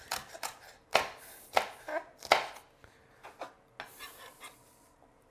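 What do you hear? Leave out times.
Chef's knife chopping a poblano pepper on a cutting board: a run of uneven knocks of the blade against the board.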